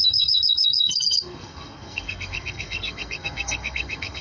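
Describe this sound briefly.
Goldfinch × canary hybrid (bandouk) singing.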